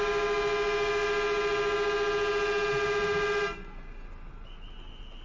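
Vehicle horn held in one long steady blast that cuts off sharply a little under four seconds in.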